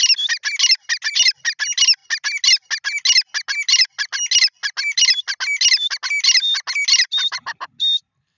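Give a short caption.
Grey francolin calling: a few short high notes.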